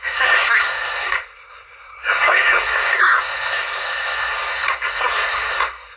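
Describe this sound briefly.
Police scanner radio traffic: several short, hissing transmissions with unintelligible voices. Each ends in a sharp squelch click, with brief quieter gaps between.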